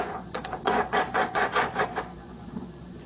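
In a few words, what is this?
exhaust fitting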